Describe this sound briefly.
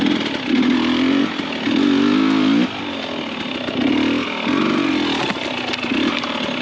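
Husqvarna TX300i 300 cc two-stroke enduro motorcycle engine worked hard on and off the throttle.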